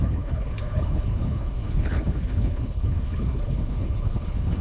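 Steady low rumble of wind and water around a boat at sea, with a faint steady whine and a few light clicks.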